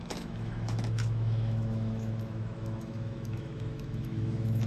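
Small steel bolts, nuts and washers clinking and clicking together as they are handled, with a few sharp clicks in the first second or so and fainter ones after. A steady low hum runs underneath.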